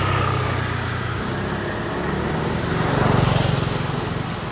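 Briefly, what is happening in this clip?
Road vehicles passing.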